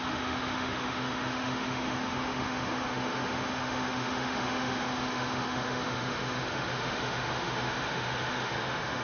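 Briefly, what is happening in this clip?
Merlin ultralight aircraft's engine and propeller running as it taxis on snow, the revs rising and falling a few times.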